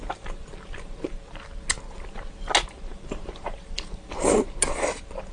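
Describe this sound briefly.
Close-miked eating of spicy tteokbokki with flat glass noodles: steady wet chewing with many small mouth clicks.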